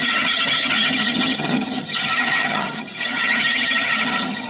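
Metal lathe turning an engine cylinder sleeve: the cutting tool scraping the spinning tube with a steady squeal that swells and fades.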